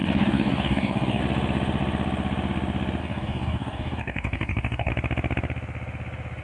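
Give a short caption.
Ursus tractor's diesel engine running steadily under load while pulling a seed drill.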